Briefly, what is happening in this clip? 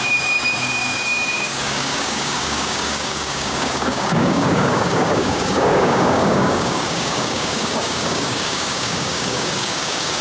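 Torrential rain hissing steadily on a flooded street, with trucks and cars splashing through the water.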